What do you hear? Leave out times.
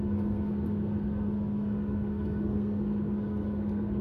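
Boeing 737 MAX 8's CFM LEAP-1B engines at taxi power, heard inside the cabin: a steady hum with a strong low tone over a rumble, unchanging in level.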